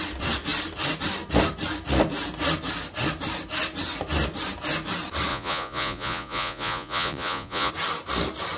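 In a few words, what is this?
hand saw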